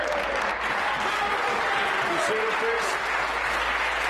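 Members of a legislature applauding, with several voices calling out 'hear, hear' over the clapping.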